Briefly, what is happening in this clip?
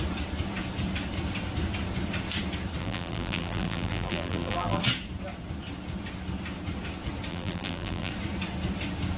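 Sledgehammer blows on a set hammer held against a red-hot malleable-iron traction engine clutch lever on an anvil, hot-straightening the bent lever.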